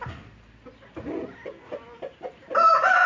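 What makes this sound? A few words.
rooster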